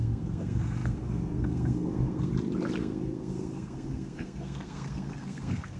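Shallow creek water trickling over rocks, over a low hum that fades away toward the end.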